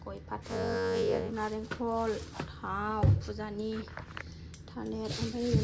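A woman talking in short phrases, with a single dull thump about halfway through.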